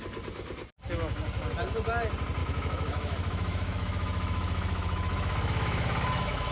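Auto-rickshaw engine running under way, heard from inside the passenger cabin as a fast, even chugging that eases near the end.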